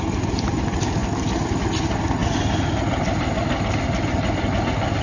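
Boat engine running steadily with an even low rumble.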